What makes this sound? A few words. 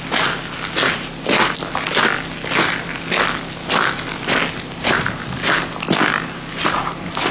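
footsteps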